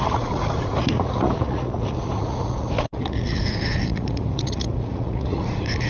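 A spinning fishing reel being handled, giving short whirs and light clicks in the second half, over a steady low hum. A sharp knock comes about a second in.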